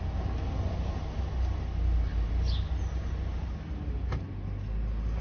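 Outdoor background of a steady low rumble with a light hiss, broken by two short high chirps, one about halfway through and one near the end, and a single click a little after the middle.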